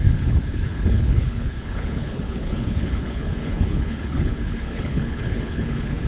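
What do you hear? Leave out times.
Wind rumbling over a bike-mounted action camera's microphone, mixed with the hum of tyres rolling on asphalt; a steady low roar that swells in gusts.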